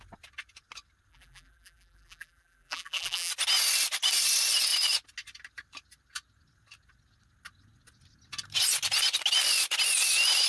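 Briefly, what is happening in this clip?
Cordless drill boring a 27/64 in. hole into a cast-iron engine block through a fixture's drill guide, in three bursts. The bit squeals as it cuts.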